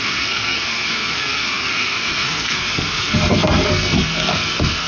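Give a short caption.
Wind blowing across the microphone.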